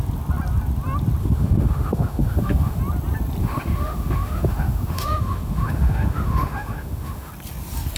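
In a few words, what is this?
geese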